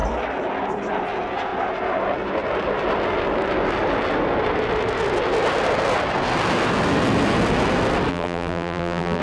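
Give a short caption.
Mitsubishi F-15J fighter flying display manoeuvres overhead: loud, continuous jet noise from its twin turbofan engines.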